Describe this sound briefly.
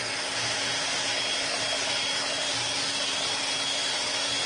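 Electric hand mixer running at a steady speed, its beaters whipping a thin cream mixture in a plastic bowl, with an even motor whine that holds one pitch.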